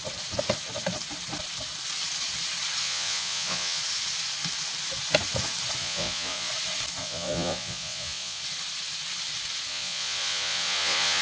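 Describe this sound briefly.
Sliced pork, onion, carrots and green beans sizzling as they are stir-fried in a nonstick pan, with scattered knocks and scrapes of the stirring utensil.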